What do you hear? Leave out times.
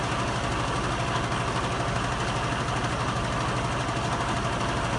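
Machinery of a thermobonded felt production line running at a constant speed, a steady drone with a strong low hum and a few fixed higher tones over an even mechanical noise.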